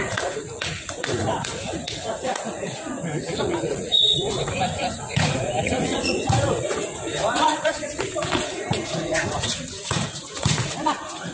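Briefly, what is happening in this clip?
A volleyball being struck during rallies on an outdoor concrete court.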